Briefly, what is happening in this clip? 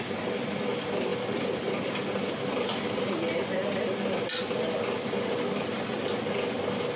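Street-stall cooking at a pan: a steady sizzle of frying, with a few sharp clinks of a metal utensil against the pan.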